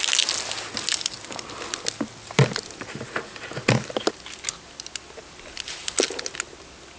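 Hands handling a hard-shell camera-trap case on a tripod, with scattered clicks and two sharp knocks about two and a half and four seconds in, and the rustle of dry leaves underfoot near the start.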